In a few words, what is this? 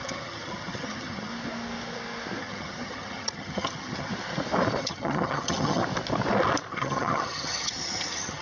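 wind noise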